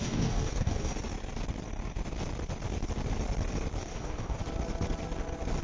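Motorcycle ride heard from the bike itself: the engine running at road speed under a loud, steady rush of wind on the microphone.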